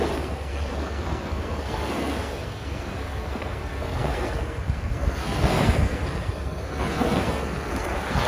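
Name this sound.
ocean waves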